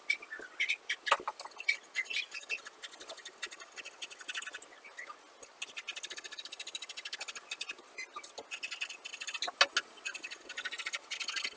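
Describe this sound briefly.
Scissors cutting through satin fabric: faint, repeated crunching snips of the blades through the cloth, with a few sharper clicks and light rustling of the fabric.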